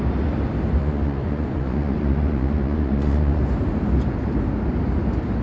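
Steady low rumble of background noise with a faint low hum, even throughout, with no distinct events.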